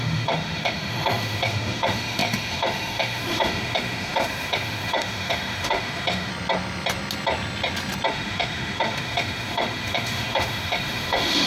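Scale RC hydraulic excavator tracking up a trailer ramp, with steady, even mechanical ticking about three times a second. A louder hiss comes in about a second before the end.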